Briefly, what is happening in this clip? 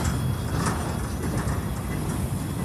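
Freight train rolling past at a road crossing.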